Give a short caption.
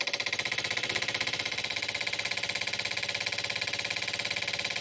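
Four fuel injectors firing rapidly on an Autool CT160 injector tester during its acceleration test: a steady, fast buzzing clatter of injector clicks with a steady whine.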